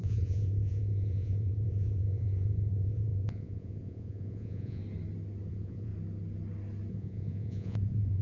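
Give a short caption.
A steady low hum in a small tiled shower room.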